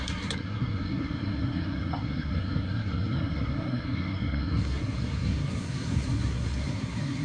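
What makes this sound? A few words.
frying food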